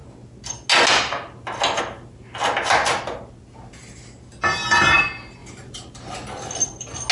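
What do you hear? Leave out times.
Steel carriage bolts on pull wires scraping, rattling and clinking against the inside of a pickup's steel frame rail as they are fed up through the frame holes for fifth-wheel hitch rails, in irregular bursts with short pauses.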